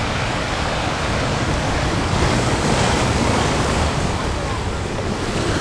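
Steady underwater hiss and low rumble picked up by a camera in an underwater housing, among scuba divers breathing out streams of bubbles.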